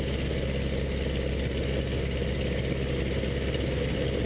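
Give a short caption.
Zlin Z-126's Walter Minor four-cylinder air-cooled piston engine running at low power while the aircraft taxis on grass, heard from the cockpit.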